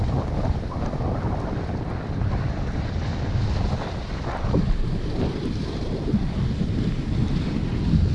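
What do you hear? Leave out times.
Wind buffeting the microphone of an arm-mounted GoPro during a snowboard descent: a steady, heavy rumble, with the hiss of the board sliding over the snow.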